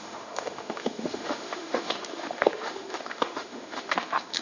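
Close-miked chewing of crispy fried chicken with cream sauce: a quick, irregular run of crunches and wet mouth clicks that starts about half a second in.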